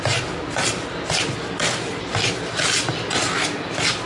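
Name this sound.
spoon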